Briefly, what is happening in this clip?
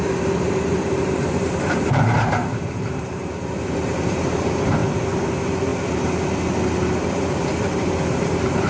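A CAT hydraulic excavator's diesel engine running steadily under load as the boom and bucket swing, with a few clanks from the working machine.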